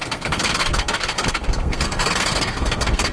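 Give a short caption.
Wooden roller coaster train being hauled up its lift hill: the lift chain running with a rapid, continuous clacking of the anti-rollback ratchet.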